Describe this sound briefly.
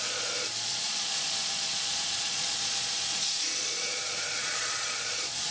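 Belt grinder running with a hardened XC75 carbon-steel knife blade held against the abrasive belt, a loud steady grinding hiss as the bevels are thinned down after tempering.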